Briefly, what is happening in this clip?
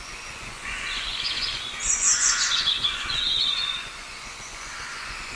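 Bird chirping in the background.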